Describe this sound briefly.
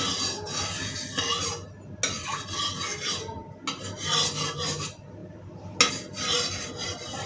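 Flat steel spatula scraping across the bottom of a kadhai through a thin layer of oil, in about five rasping strokes with short pauses between them.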